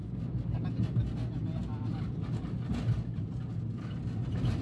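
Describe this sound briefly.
Engine and road noise of a vehicle heard from on board while it drives along at a steady speed.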